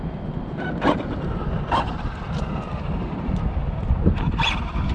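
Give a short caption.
Traxxas XO-1 electric RC car's motor and drivetrain whining as it is driven, the pitch rising and falling with throttle, with scattered sharp knocks and a steady low noise underneath.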